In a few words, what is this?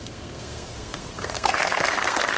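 applause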